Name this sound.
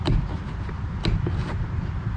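tin snips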